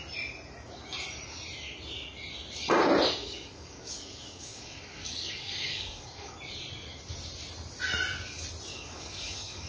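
Birds chirping in the background, with one loud sudden sound about two and a half seconds in and a second, fainter one about seven and a half seconds in.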